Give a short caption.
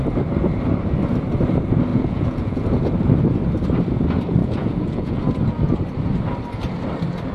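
Steady rush of wind on the microphone of a moving vehicle, over the engine and road noise of driving along a road.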